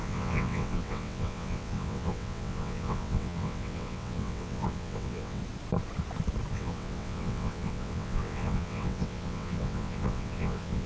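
Water lapping and sloshing right against a camera at the water's surface: a low rumble with scattered small splashes and ticks, and one sharp knock about six seconds in.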